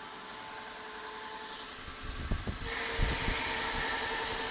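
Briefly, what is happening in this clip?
Ascot S300 PROFIL brushing machine running, its rotating brushes distressing a wooden board.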